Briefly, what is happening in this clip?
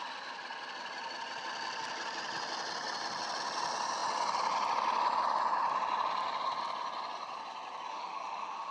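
ESU hifi DCC sound decoder playing the Sulzer diesel engine sound of a Class 47 through the model locomotive's small speaker as the model runs past.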